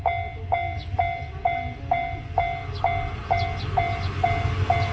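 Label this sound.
crossing bell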